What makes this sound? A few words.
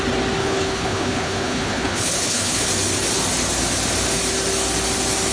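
CNC lathe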